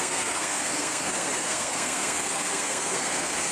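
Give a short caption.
Torrential rain pouring down in a steady, unbroken downpour.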